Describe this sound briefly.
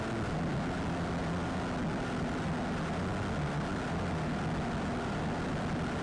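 Off-road vehicle engine running steadily on a trail, very loud and distorted, with a dense rushing noise over it and small shifts in engine pitch.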